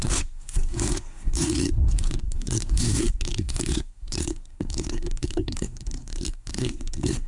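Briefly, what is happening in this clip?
Long acrylic fingernails scratching and tapping directly on a bare condenser microphone's metal mesh grille and body, close and loud, with a heavy rumble from the handling.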